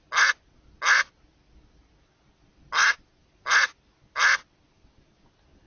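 Recorded duck quacking in short sharp calls: two quacks, a pause of about two seconds, then three more in quick succession.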